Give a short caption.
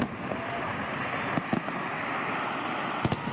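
Aerial fireworks shells bursting in an irregular string of sharp bangs over a continuous dense rushing noise.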